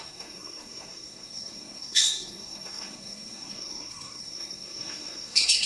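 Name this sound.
lovebird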